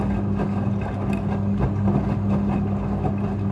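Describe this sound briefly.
Front-loading washing machine in its rinse cycle.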